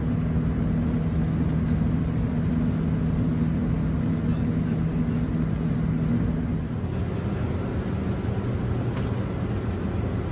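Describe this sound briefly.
Steady jet-airliner rumble heard inside an Airbus A380 cabin, a low drone with a few steady hum tones.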